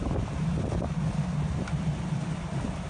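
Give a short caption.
Steady low engine drone, like a running generator or motor, with a few faint knocks and handling clicks over it.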